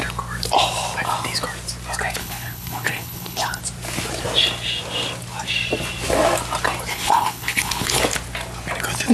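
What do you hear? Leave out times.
Several people whispering to each other, with soft clicks and taps in between and a steady low hum underneath.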